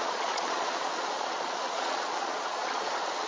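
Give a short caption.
Steady rushing of a flooded creek's water, an even hiss with no change in level.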